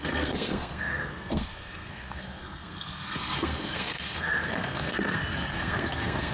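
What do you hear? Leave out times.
Handling noises from a car's rear seat and door: sharp clicks and knocks.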